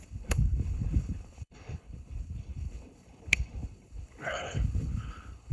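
Wind rumbling on a handheld microphone outdoors, with a few sharp handling clicks, one louder than the rest a little after three and a half seconds. Two short animal calls come about four and a half and five seconds in, and the sound drops out briefly just before two seconds in.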